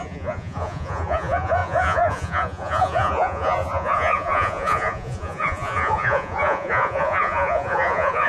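A group of dogs barking and yipping together in many quick, short, overlapping calls over a steady low hum.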